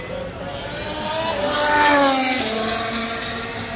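A Formula 1 car's turbocharged V6 passes at racing speed. It grows loud to a peak about two seconds in, then drops in pitch and fades as it goes away.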